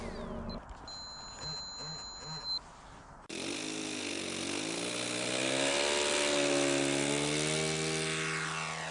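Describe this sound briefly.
Radio-controlled model propeller airplane flying passes, its motor and propeller sound rising and falling in pitch as it comes and goes.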